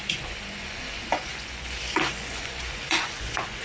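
Wooden spoon stirring minced meat and grated onion in a nonstick frying pan, with a handful of light knocks and scrapes of the spoon against the pan over a faint sizzle of frying.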